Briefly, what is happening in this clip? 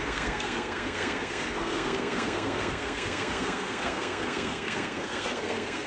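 Industrial twin-shaft shredder tearing up a large off-road tyre: loud, continuous crushing and ripping of rubber between the rotating cutter discs over the steady hum of the drive.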